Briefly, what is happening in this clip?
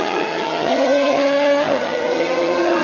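Super GT race cars accelerating one after another out of a slow hairpin. Their engines rev up through the gears, the note dropping back at each upshift, and several cars overlap.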